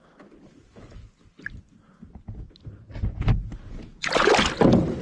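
Lake water sloshing around a bass held at the surface beside a canoe for release, then a loud splash about three and a half seconds in as the fish is let go and kicks away.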